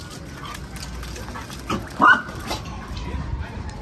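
A puppy gives one short, sharp bark about two seconds in, during rough play.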